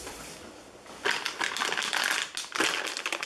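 Plastic packaging and storage-drawer contents being handled, a dense run of crinkling and clicking lasting about two seconds from just over half a second in.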